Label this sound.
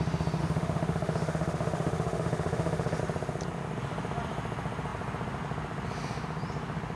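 engine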